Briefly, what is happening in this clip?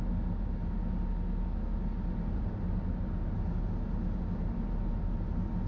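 Car driving at a steady speed: a constant low rumble of tyres and engine, with a faint steady high whine.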